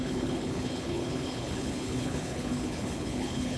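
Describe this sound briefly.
Steady, loud mechanical running of concrete-placing machinery at a pile-cap pour, with a few constant whining tones over a rushing noise.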